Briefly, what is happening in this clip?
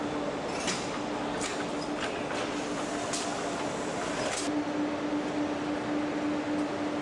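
Factory-floor machinery noise in an engine block machining plant: a steady hum and drone.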